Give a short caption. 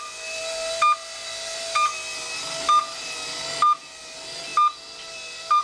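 Snorkel Wildcat SL15 battery-electric scissor lift driving.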